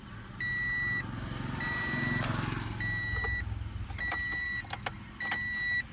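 Toyota Vios's dashboard warning chime beeping steadily, six even beeps about a second apart. A low rumble swells in the middle, and a few sharp clicks come in the second half.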